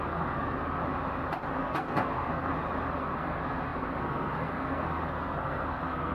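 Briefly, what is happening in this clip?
Diesel engine of a Pindad tracked excavator idling steadily.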